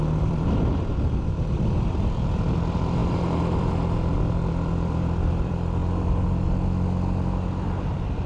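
Yamaha Smax 155cc scooter's single-cylinder four-stroke engine running steadily under way, over a steady haze of wind and road noise. Its note shifts about half a second in, then holds steady.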